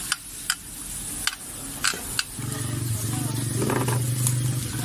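Pork sizzling on a round grill pan, with metal tongs clicking against the pan a few times. About halfway through, a steady low engine hum starts and becomes the loudest sound.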